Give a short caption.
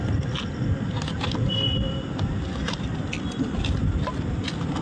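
A cardboard fireworks carton being torn and pulled open by hand: scattered clicks, scrapes and crinkles of the cardboard.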